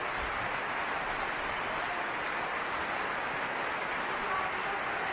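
Sustained applause from a large crowd, a steady dense clatter with faint voices in it.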